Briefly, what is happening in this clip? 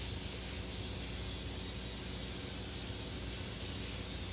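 Aerosol nonstick baking spray hissing steadily as a cake pan is coated.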